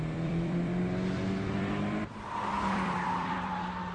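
High-performance sports car engines running at speed on an anime soundtrack, their pitch rising slowly. About two seconds in, an abrupt cut switches to another engine note with a rushing noise over it.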